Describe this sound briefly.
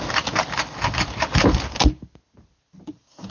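Small plastic clicks and rattles of a Nerf blaster being handled.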